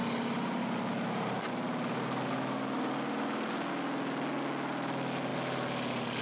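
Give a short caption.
World War II tracked armoured vehicles, an M4 Sherman tank among them, driving slowly past one after another with their engines running steadily and their tracks rolling on the road.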